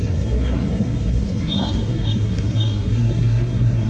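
Outdoor urban ambience with a steady low rumble on the microphone. A few short, high-pitched gliding voice sounds come over it in the first three seconds.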